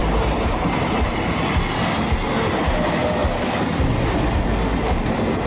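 Meitetsu electric train running loudly past on the track, a steady rumble with irregular wheel clicks over the rail joints.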